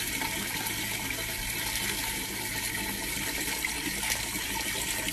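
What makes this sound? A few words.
water tap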